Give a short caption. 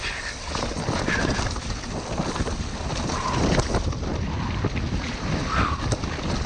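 Wind buffeting the camera's microphone as a Devinci Spartan mountain bike descends a dirt singletrack at speed, with the steady rumble of the tyres and scattered knocks and rattles from the bike over the bumps.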